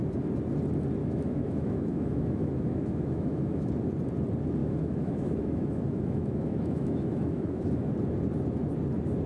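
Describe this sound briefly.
Steady cabin roar of an Airbus A320-232 climbing out after takeoff, heard from a window seat over the wing. The IAE V2500 engines and the rush of air past the fuselage make a low, even drone.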